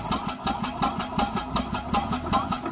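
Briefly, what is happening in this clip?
Robb 10×10 single-cylinder steam engine, built about 1915, running steadily on compressed air: a fast, even train of sharp exhaust puffs with the mechanical clatter of the engine turning over.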